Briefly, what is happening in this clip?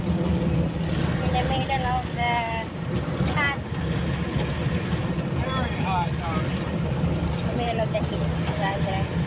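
Steady drone of a vehicle engine and road noise.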